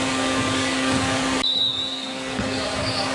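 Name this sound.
background noise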